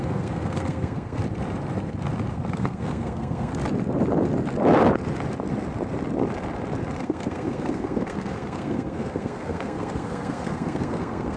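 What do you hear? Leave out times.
Wind buffeting the microphone over the steady rumble of a vehicle moving along a road.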